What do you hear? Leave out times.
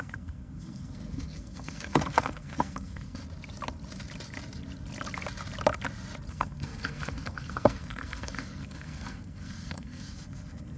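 Charcoal sand cement block crumbled by hand over a tub of water: grit and small pieces break off with sharp crunches and drop into the water in scattered splashes and patters.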